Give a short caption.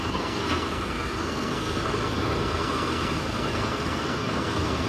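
Engine of a concrete mixer lift machine running steadily during a test run.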